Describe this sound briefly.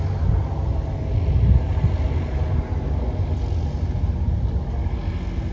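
Steady low drone of a small single-engine propeller plane's piston engine running on the runway.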